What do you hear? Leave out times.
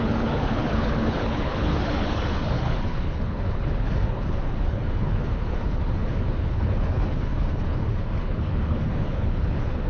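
Steady engine drone and road noise heard from inside a moving bus.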